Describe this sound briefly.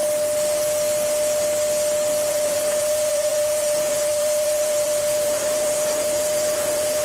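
Electric balloon pump running steadily, blowing air into a vinyl inflatable toy: a loud rush of air over a constant motor hum.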